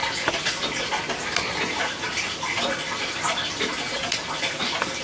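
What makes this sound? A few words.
click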